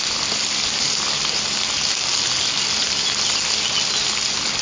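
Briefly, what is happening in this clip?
Bacon bits frying in oil in a small non-stick pan, a steady sizzle with fine crackling.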